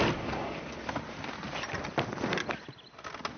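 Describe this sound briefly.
Car doors being shut as people settle into a car.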